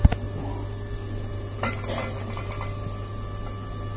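Steel ladle and metal pots knocking and scraping as cooked vegetables are tipped and scraped from a pan into a cooker of boiled toor dal. There is a dull knock about a quarter second in and a short clatter around two seconds in, over a steady low hum.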